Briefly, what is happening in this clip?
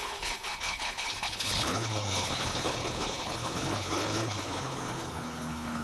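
Toyota KP61 Starlet race car's engine running, its pitch rising and falling with the revs.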